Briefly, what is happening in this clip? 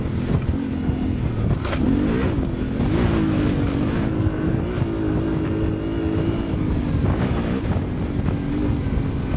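Yamaha Ténéré 700 World Raid's parallel-twin engine running off-road, its revs rising and falling again and again with the throttle over a heavy low rumble.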